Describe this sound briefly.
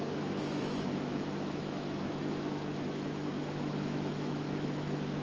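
Steady, loud drone of heavy industrial machinery: an unchanging low hum with a noisy hiss above it.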